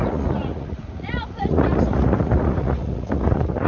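Heavy wind buffeting the microphone, loud and gusting, over the low sound of the Lexus GX460 crawling down a rock ledge. There is a brief vocal sound about a second in.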